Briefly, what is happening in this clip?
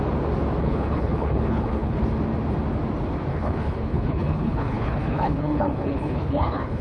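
Steady low rumble of idling buses and road traffic, with a faint engine hum throughout.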